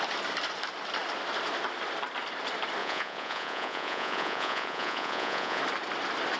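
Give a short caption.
Ore-processing plant machinery at a gold mill running: a loud, dense, continuous mechanical noise from the grinding mill and ore conveyor, with a steady low hum underneath.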